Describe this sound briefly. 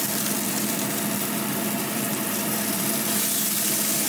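Steak frying in oil in a nonstick frying pan: a steady sizzle that swells louder a few times.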